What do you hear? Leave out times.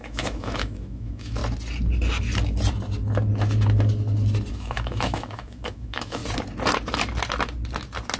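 Paper being folded and creased by hand: irregular crinkling, rustling and sharp crackles as the sheet is pressed into folds.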